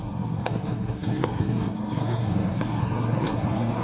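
An engine running steadily with a low, even hum, and a few short sharp clicks over it.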